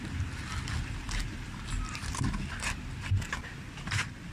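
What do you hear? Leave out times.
Clear plastic film crinkling as it is handled, with irregular sharp crackles and clicks over a steady hiss.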